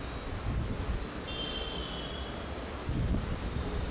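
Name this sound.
vehicle horn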